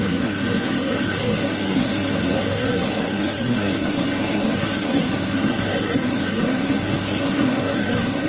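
Single-phase capacitor-run induction motor running steadily under load at about 1,444 rpm, coupled to its loading machine: a constant electrical hum with a faint high whine.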